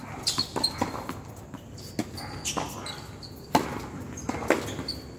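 Tennis ball bouncing on a hard court and being struck by rackets during play, a series of sharp knocks; the loudest, a racket hit close by, comes just before four seconds in.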